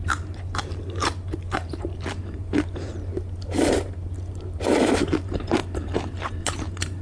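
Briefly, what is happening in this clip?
Close-miked chewing of kimchi: many small sharp crunches and wet chewing noises at an irregular pace.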